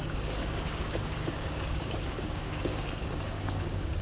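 Water sloshing and trickling around the tyres of a 2022 Nissan Frontier as it drives through a shallow creek, heard from inside the cab over the truck's steady low engine rumble.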